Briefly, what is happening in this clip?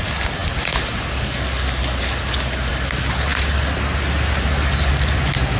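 Rustling in forest undergrowth with a handful of sharp snaps.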